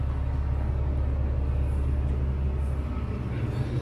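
Steady low rumble of downtown street traffic, with no sudden events standing out.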